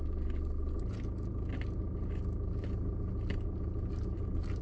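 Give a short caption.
A car being driven, heard from inside: a steady low rumble of engine and road noise.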